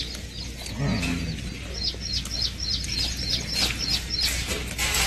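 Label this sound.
chirping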